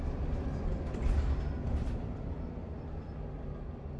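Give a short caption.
Scania DC9 9.0-litre diesel of a Scania N94UD double-decker bus, heard from inside the lower deck as the bus is driven. The drone rises and falls in pitch.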